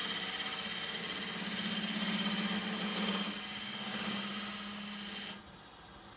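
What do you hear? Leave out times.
Wood lathe running with a turning tool cutting the outside of a spinning segmented wooden bowl: a steady motor hum under a loud hiss of cutting.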